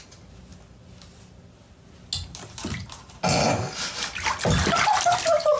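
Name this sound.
bathtub water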